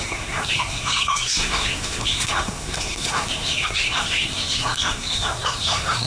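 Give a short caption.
Two Amazon parrots feeding at a dish of fruit and vegetables, with scattered sharp beak clicks and knocks on the food and bowl.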